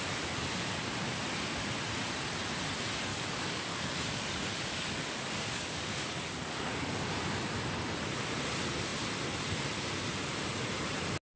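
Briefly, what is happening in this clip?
Flooded mountain river in spate: a muddy torrent rushing over rocks with a loud, steady roar of water.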